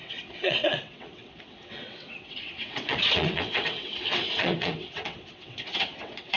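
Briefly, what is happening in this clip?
Irregular knocks, scrapes and rattles against the rear body of a car as it is prodded by hand to drive out a monitor lizard hiding inside.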